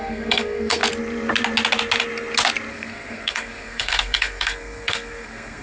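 Keyboard typing: a run of irregular keystroke clicks that stops about five seconds in.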